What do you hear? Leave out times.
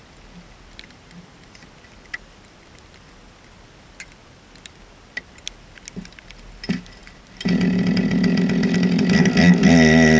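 Two-stroke chainsaw being started: faint clicks of handling.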